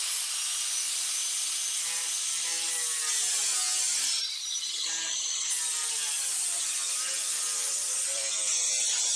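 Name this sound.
grinder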